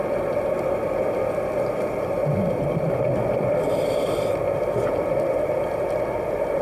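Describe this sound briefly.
Underwater scuba breathing.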